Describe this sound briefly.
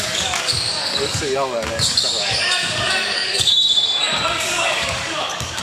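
A basketball bouncing on a hardwood gym floor amid players' voices and calls, echoing in a large hall.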